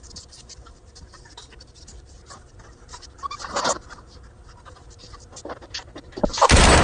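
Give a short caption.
Wheel being cleaned after scuffing with sandpaper, with scattered scratchy rubbing and short hissing sprays.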